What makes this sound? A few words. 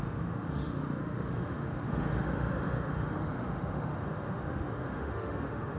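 traffic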